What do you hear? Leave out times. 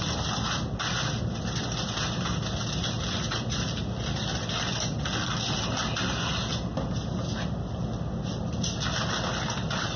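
Aluminium foil crinkling and crackling irregularly as it is folded and pressed around portions of raw salmon, over a steady low hum.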